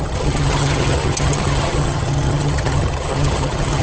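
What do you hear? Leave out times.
Heavy rain pattering on a car's roof and windshield, heard from inside the cabin, over the steady low hum of the engine. Raindrops make many sharp ticks, a few of them louder.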